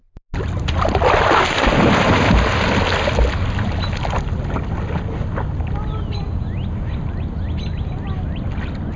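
Lake water splashing and sloshing for a few seconds as a dog swims, then settling to gentle lapping over a low steady rumble, with faint bird chirps in the background. The audio drops out briefly just after the start.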